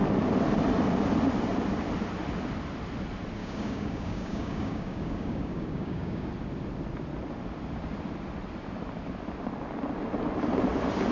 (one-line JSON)
{"title": "達仁溪橋, 南田 Daren Township - Close to the wave", "date": "2018-03-23 11:10:00", "description": "Close to the wave, Rolling stones\nZoom H2n MS+XY", "latitude": "22.26", "longitude": "120.89", "altitude": "5", "timezone": "Asia/Taipei"}